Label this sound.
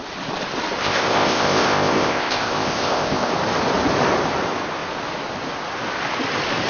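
sea waves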